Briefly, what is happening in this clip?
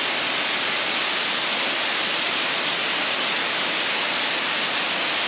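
A wide waterfall of many thin streams pouring over a mossy cliff into a river pool: a steady, full rush of falling water.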